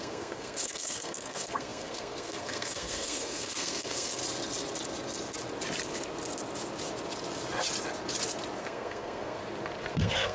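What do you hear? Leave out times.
Leopard geckos scrabbling over newspaper and a resin rock hide.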